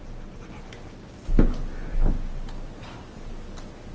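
Two soft thumps on the craft table a little over half a second apart as a liquid glue bottle is set down and glued paper is pressed onto a cardstock box, with a few faint light ticks of paper handling.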